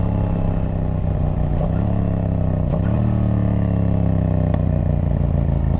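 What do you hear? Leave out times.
Yamaha MT-07 parallel-twin engine through a Yoshimura exhaust, pulling hard through the gears.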